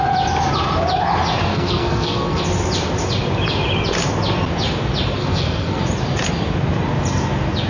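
Birds chirping: a rapid, continuous series of short, high chirps that each drop in pitch, about three a second, over steady outdoor background noise.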